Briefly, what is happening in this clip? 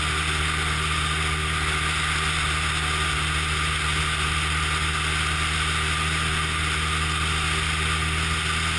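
Honda Blackbird sports motorcycle's inline-four engine running steadily at cruising speed, with wind rushing past the microphone.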